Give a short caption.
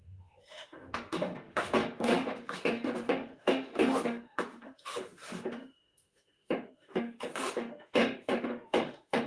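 A steel spoon scrapes and stirs in an aluminium pan as rice flour is worked into cooked rice for akki rotti dough. After a quiet start, it comes as a run of short, quick strokes.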